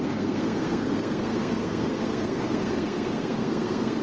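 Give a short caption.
Steady rush of water spilling from a giant wooden noria (water wheel) and churning in the river below it.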